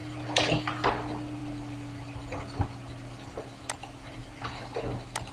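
Scattered, irregular clicks of a computer mouse and keyboard, about eight in all, over a low steady electrical hum.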